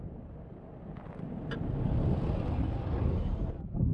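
Nissan Patrol SUV driving over sandy ground close to the camera. The engine and tyre noise grows louder over the first couple of seconds and then stops abruptly just before the end.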